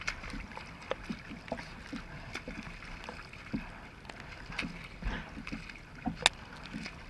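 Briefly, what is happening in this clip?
Choppy lake water lapping and splashing around a kayak.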